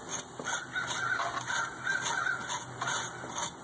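Wire brush scrubbing old gasket material off a tractor thermostat housing flange, in quick repeated rasping strokes about three a second. A few short, higher-pitched squeaks come around the middle.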